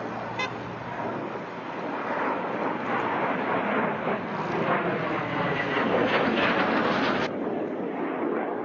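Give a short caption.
Jet noise from a JF-17 Thunder fighter's single Klimov RD-93 turbofan as it flies past in a display.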